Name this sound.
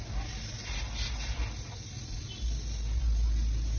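frying food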